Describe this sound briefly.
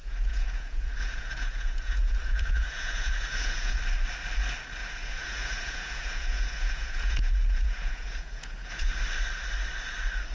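Mountain bike ridden fast down a dry dirt and gravel trail, heard from a helmet-mounted camera: wind rumbles on the microphone throughout, a high buzz, typical of the rear hub freewheeling while coasting, comes and goes in stretches, and sharp knocks from bumps and the chain sound now and then.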